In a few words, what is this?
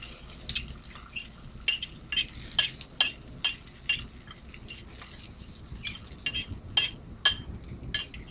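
bowl clinking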